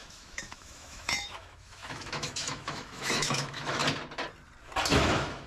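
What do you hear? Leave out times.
Scrap metal clattering and scraping as it is handled, in a run of rattling bursts.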